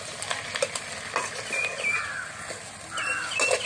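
Mint, curry leaves, coriander, green chillies and spinach sautéing in oil in an aluminium pot over a wood fire. A faint sizzle runs under a metal spoon scraping and knocking against the pot, with sharper knocks near the end.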